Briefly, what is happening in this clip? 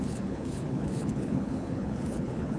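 Emery board filing fingernails with its smoothing side.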